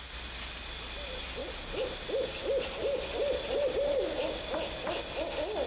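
A rapid series of hooting calls, about three a second, starting about a second in, over a steady pulsing high chirp like crickets.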